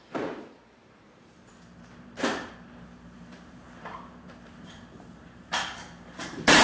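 A series of sharp knocks and bangs, five in all, the loudest about six and a half seconds in, with a steady low hum coming in about one and a half seconds in.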